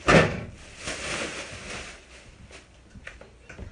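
Groceries being handled and put away in a kitchen: one sharp knock about a third of a second in, then about a second of softer handling noise and a few light clicks.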